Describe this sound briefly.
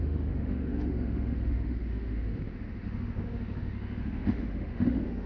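Yamaha Ténéré 700's 689 cc parallel-twin engine under way, revving up through the gears with its pitch climbing several times.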